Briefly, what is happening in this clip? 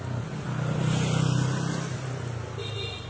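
A car passing close by.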